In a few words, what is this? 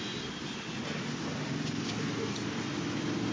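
street traffic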